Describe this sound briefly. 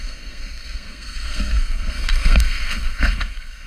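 Snowboard sliding and scraping over snow, with wind rumbling on the camera microphone and a few sharp knocks along the way.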